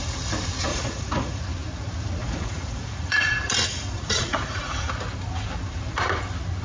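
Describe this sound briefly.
Metal spoon stirring and scraping in a stainless steel pot on the stove.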